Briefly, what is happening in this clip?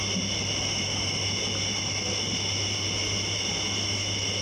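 Steady high-pitched chirring of insects over a steady low hum.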